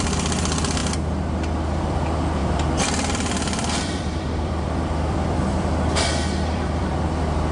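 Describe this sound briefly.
Repeated short bursts of a pneumatic impact wrench working the bolts at a refiner rotor hub, in groups of several quick bursts, over a steady low machinery hum.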